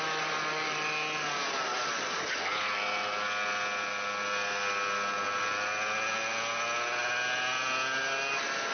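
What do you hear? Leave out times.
Go-kart engine running hard.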